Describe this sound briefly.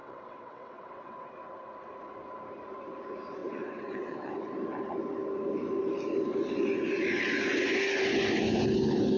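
Electric bike under way at speed: a steady motor whine.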